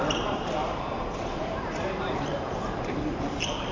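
Voices murmuring in a large sports hall, with fencers' footwork on the piste: shoes squeaking briefly about half a second in and again near the end, and light footfalls.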